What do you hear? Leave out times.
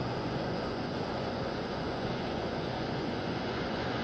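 MAPP gas hand torch burning with a steady hiss as its flame heats an aluminum joint for brazing.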